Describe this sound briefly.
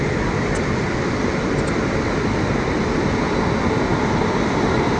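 WAP-7 electric locomotive starting off slowly and drawing nearer. It makes a steady running noise that grows gradually louder.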